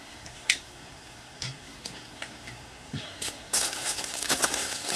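A few light clicks and taps, then from about three and a half seconds in, plastic zip-top bags crinkling steadily as a hand rummages through them among foam packing peanuts.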